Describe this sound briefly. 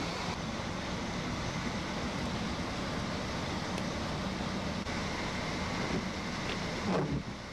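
Road traffic on a snow-covered street: cars and vans driving past, a steady rush of engines and tyres.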